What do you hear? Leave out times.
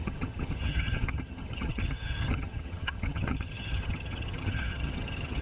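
Wind buffeting an action camera's microphone in an uneven low rumble, with breaking surf behind it and scattered faint clicks.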